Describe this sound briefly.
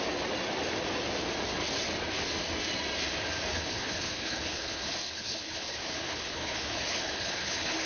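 Freight train of tank cars rolling past: a steady rumble of wheels on rail with the clickety-clack of wheels over rail joints and a faint, thin wheel squeal.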